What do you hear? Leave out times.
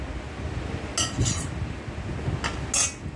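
Metal utensil clinking and scraping against a plate while food is arranged on it, with a few sharp clinks spread through.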